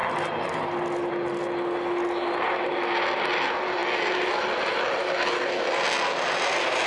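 Avro Vulcan XH558's four Rolls-Royce Olympus turbojets running loud as the delta-wing bomber climbs steeply overhead, a steady tone held through most of the jet noise and weakening near the end.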